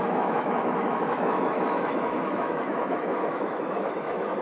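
O gauge model train running on the layout's track, a steady rumble of wheels rolling over the rails.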